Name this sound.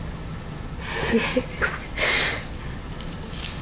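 breath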